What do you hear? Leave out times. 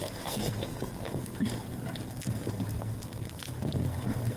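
Close-up eating sounds: chewing and lip smacks with scattered small wet clicks, as fingers squeeze and mix rice with dal on plates.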